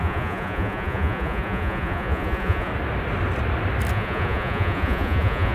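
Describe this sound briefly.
Jet airliner engines.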